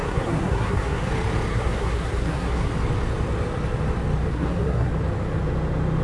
Soundscapes > Urban
AMB CITY INDIA BENGALORE Ride in TukTuk 3 (48 24)12.2024
CAR, CITY, HORN, INDIA, STREET, TRAFFIC, TUKTUK, URBAN